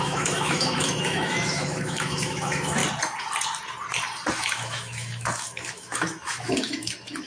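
Eating sounds: fingers working rice and fish head on a steel plate, with small sharp clicks and wet mouth sounds of chewing. A steady low hum underneath cuts off suddenly about three seconds in.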